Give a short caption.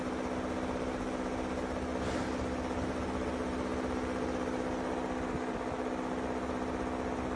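Steady electric machinery hum made of several even tones, running throughout.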